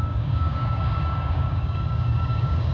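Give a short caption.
Jet airliner's engines on the runway: a deep rumble and a high steady whine grow louder as the aircraft approaches.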